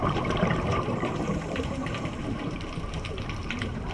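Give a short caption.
Scuba regulator breathing heard underwater.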